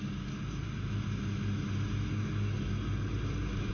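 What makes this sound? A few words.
lawn mower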